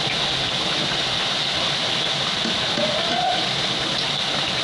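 Mandazi dough pieces deep-frying in hot oil, a steady sizzle. About two and a half seconds in, a few clicks as the wire-mesh skimmer knocks the metal pot, along with a brief rising tone.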